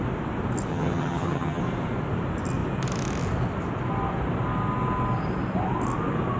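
A few faint clicks of steel BBs being pressed one at a time into a BB pistol's metal stick magazine, over a steady background rumble. Near the end a faint high tone rises briefly, then slowly falls.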